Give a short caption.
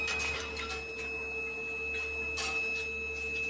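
Induction melting furnace running with a steady electrical hum and a constant high whine, broken by a few sharp clicks and knocks.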